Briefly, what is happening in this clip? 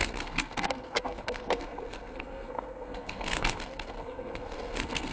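Mountain bike rolling along a dirt trail: steady tyre and riding noise with frequent sharp clicks and knocks as the bike rattles over bumps and roots.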